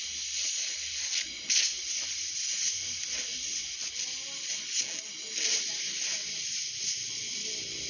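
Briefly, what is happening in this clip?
LPG-and-oxygen torch flame hissing steadily as it heats copper scrap to melt it.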